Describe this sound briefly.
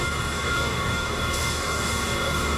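A 30-year-old Rheem 1.5-ton air conditioner condensing unit running: steady hum of the compressor under the even noise of the condenser fan blowing, with no change in pitch or level.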